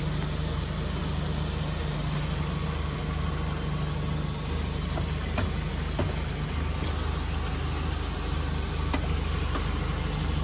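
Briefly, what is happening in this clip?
Outboard motor of an aluminium boat running steadily.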